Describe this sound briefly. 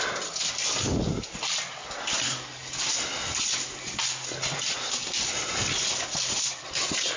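Footsteps in rubber boots along a narrow tunnel floor.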